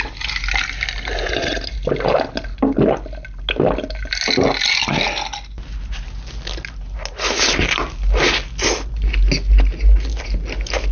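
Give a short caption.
Close-miked crunching and chewing of crispy fried chicken, with wet mouth sounds.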